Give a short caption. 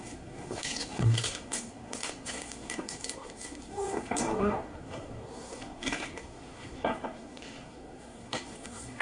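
Scattered light clicks and taps of hands working at a desk, irregular.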